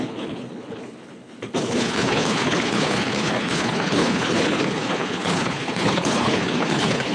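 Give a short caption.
Aerial fireworks exploding in a rapid, continuous barrage of bangs and crackles.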